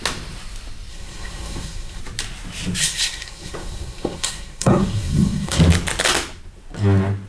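A chair scraping on the floor with a thump as someone sits down at a card table, amid light clicks and rustling of poker chips and hands.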